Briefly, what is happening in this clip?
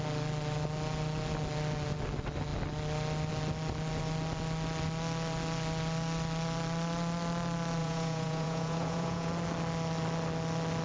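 Electric motors and propellers of a Y6 multirotor drone, whining and humming steadily as heard from its onboard camera, the pitch shifting slightly a few times as the throttle changes.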